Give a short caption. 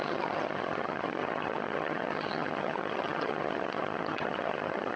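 A trout creek flowing.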